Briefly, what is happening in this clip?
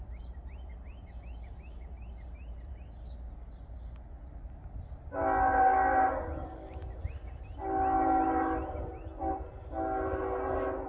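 An approaching diesel intermodal freight train rumbles low and steadily.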